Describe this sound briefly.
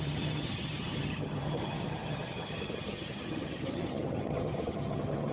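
Electric freight train passing.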